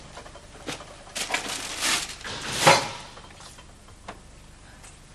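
Kitchen handling sounds: a few light clicks, then a second or two of rustling and knocking, loudest about two and a half seconds in, as a small refrigerator door is pulled open.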